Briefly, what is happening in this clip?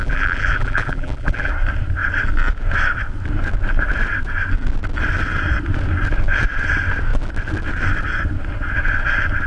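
Steady wind rush and deep rumble buffeting the skier's camera microphone while skiing down through powder snow, with the skis hissing through the snow in uneven surges.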